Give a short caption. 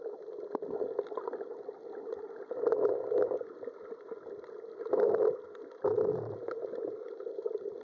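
Underwater ambience heard through a camera's waterproof housing.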